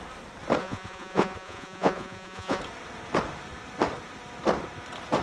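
A steady marching beat: one sharp hit about every two-thirds of a second, in time with a troop marching in parade step.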